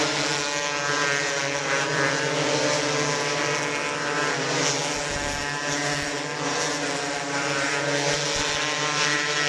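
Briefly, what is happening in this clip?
Engines of several 270-class micro sprint cars running together on warm-up laps, a continuous engine drone whose pitch wavers up and down as the cars circle.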